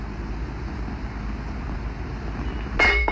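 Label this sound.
clink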